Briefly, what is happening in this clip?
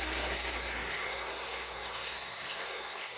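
Steady high-pitched chorus of summer insects.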